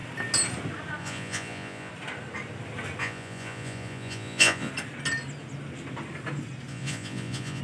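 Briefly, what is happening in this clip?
Metal hand tools clinking and knocking against an engine as a wrench is worked at its base.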